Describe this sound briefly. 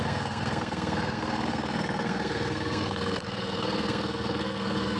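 A fishing boat's engine running steadily.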